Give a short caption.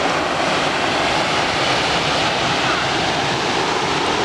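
Steady, even rush of ocean surf breaking on the beach.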